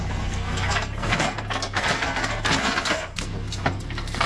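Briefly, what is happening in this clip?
John Deere mini excavator's diesel engine running steadily, with irregular scraping and clunking of digging through rocky dirt by bucket and shovel.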